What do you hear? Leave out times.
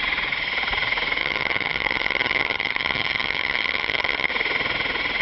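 Rescue helicopter running on the ground close by with its rotor turning: a loud, steady turbine whine over the fast, even beat of the rotor blades.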